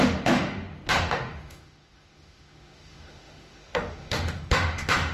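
Wooden-handled steel hammer driving small nails into a white laminated board: a run of sharp blows, a pause of about two seconds, then a quicker run of blows.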